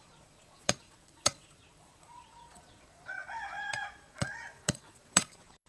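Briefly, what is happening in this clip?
A dozen or so sharp, irregular knocks of a large knife blade striking lumps of charcoal on the ground.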